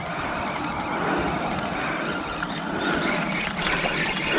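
Steady outdoor background noise with no single clear source, growing a little louder in the second half with a few faint ticks.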